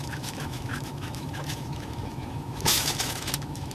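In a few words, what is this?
paper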